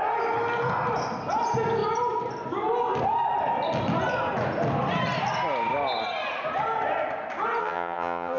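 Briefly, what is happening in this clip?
Basketball being dribbled on a hardwood gym floor during a game, repeated sharp bounces that echo in a large gym, over a steady run of voices.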